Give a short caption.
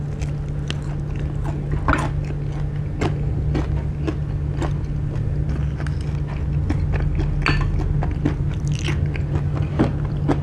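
Close-miked chewing and biting of crispy pata, deep-fried pork knuckle.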